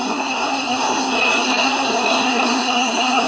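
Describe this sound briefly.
Freight cars of a CSX manifest train rolling past: a steady rumble of steel wheels on rail, with sharp clicks, mostly in pairs, as the wheelsets cross rail joints.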